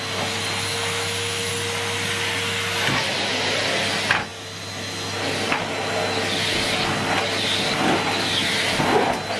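Numatic Henry Blue cylinder vacuum cleaner running steadily while its floor tool is pushed back and forth over a mat and carpet. A knock comes about halfway through, and the suction sound dips for a moment and then builds back up.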